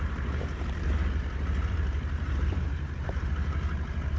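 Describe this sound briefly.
Toyota LandCruiser 76 series V8 turbo-diesel 4WD driving on a loose gravel track.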